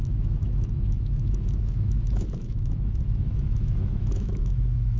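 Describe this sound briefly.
Honda ADV160 scooter's single-cylinder engine running steadily on the move, under a heavy low rumble.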